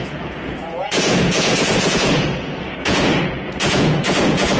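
Automatic rifle fire at close range in about four bursts, each from half a second to over a second long, with short pauses between them.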